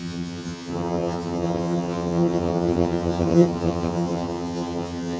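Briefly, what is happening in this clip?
Summer thunderstorm: steady rain with thunder rumbling.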